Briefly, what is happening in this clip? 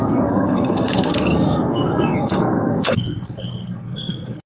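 Fishing reel being cranked.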